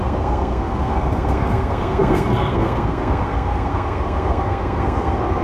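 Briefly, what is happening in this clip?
Sotetsu 12000 series electric train running between stations, heard from inside a passenger car: a steady rumble of wheels on rail with a low hum, and a few single knocks as the wheels pass over rail joints.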